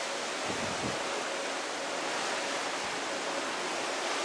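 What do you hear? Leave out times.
Steady rushing of open-sea waves and wind heard from a cruise ship's deck, with a faint steady hum underneath.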